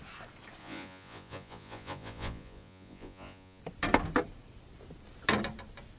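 Light scattered clicks and knocks from a landed fish and fishing tackle being handled in a boat, with two sharper knocks about three and a half and five seconds in.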